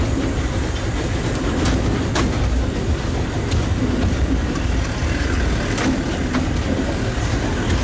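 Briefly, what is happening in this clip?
Narrow-gauge (760 mm) steam train running steadily, heard from a carriage behind the locomotive: continuous low rumbling running noise with irregular sharp clicks and clatter from the wheels on the rails.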